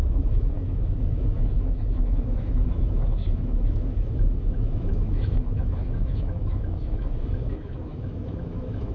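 Car driving, heard from inside the cabin: a steady low rumble of engine and tyre noise that eases slightly about seven and a half seconds in.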